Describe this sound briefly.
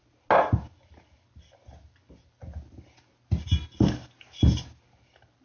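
Scattered knocks and thumps of hands working pie dough in a stainless steel pot, the pot knocking now and then.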